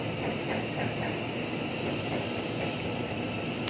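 Steady background noise: an even, low hiss of room noise with no distinct events.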